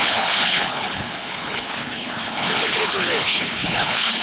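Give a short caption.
Cessna Citation CJ3 business jet landing and rolling out, its twin Williams FJ44 turbofans giving a high whine that slides slowly down in pitch.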